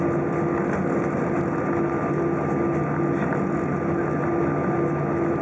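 Cabin noise of an Airbus A320 taxiing after landing: a steady rush of engine and rolling noise, with a low hum pulsing on and off a little under once a second and a thin steady tone above it.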